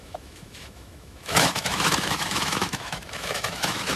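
Hand-held snow goose flags being waved, the fabric flapping and rustling in quick strokes, starting about one and a half seconds in after a couple of faint clicks.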